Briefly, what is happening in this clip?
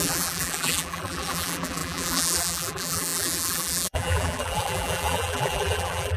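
Sandpaper pressed against a spinning turned workpiece on a wood lathe: a rasping hiss that keeps breaking off briefly as the paper is eased off and pressed on again.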